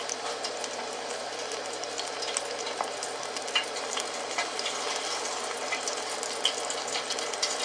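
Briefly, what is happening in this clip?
Battered chicken pieces deep-frying in hot oil at 190 °C in an electric deep fryer.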